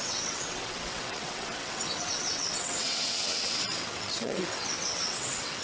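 A person's forceful breath out about two and a half seconds in, heard as a short hiss, then a brief falling voiced sound a second later: exhalation during a Pilates twisting exercise. Birds chirp now and then in short, high, rapid notes.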